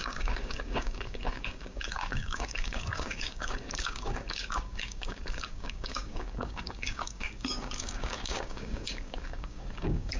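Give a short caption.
Close-miked eating: shell cracking and peeling off large raw tiger prawns and the meat being chewed, a steady run of small crackles, clicks and wet mouth sounds.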